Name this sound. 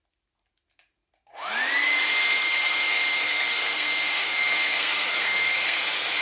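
hair dryer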